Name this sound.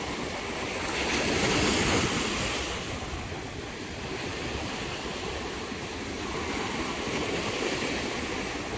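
ocean waves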